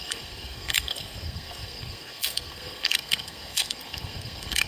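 A revolver's hammer and trigger clicking about five times at uneven intervals with no shot going off: dry-firing on empty chambers.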